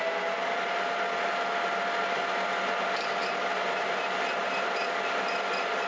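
Metal-turning lathe running at steady speed, its spindle gearing giving a constant whine over a mechanical hum as the three-jaw chuck spins. A faint regular ticking joins about halfway.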